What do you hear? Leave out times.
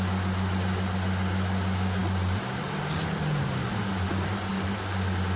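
Steady hiss of heavy rain on a car, with a low hum from the idling vehicle.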